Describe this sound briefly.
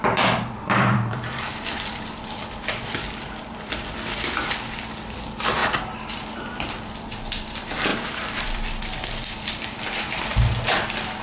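Plastic bubble wrap crackling and rustling as it is pulled off small product boxes, with several hard knocks as boxes are set down on a table.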